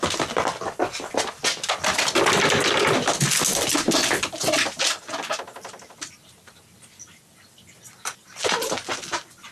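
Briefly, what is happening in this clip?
Cats moving about and playing, heard as repeated bursts of rustling, scratching and light clicking knocks, with quiet gaps between them.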